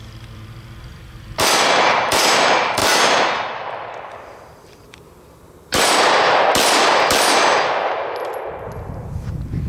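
Glock pistol firing 90-grain 9mm +P Underwood Xtreme Defender rounds: three shots in quick succession, roughly two a second, then after a pause of about three seconds another three. Each shot rings out in a long, fading tail.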